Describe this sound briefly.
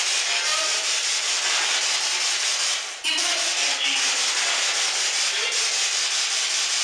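Spirit box sweeping through radio stations, a continuous hiss of static chopped by the rapid scan.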